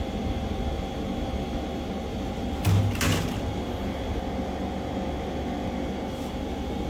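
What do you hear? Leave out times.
Knocks, clicks and light rattles of a loose laptop keyboard and a boxed SSD being handled and set down on a desk.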